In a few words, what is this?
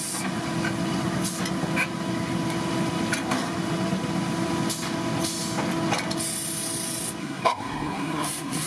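sawmill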